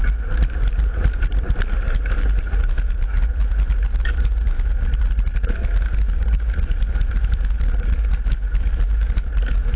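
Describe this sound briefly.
Mountain bike ridden along a dirt singletrack, heard from a handlebar-mounted camera: a constant low rumble of wind and trail vibration, with scattered clicks and rattles as the bike runs over sticks and bumps.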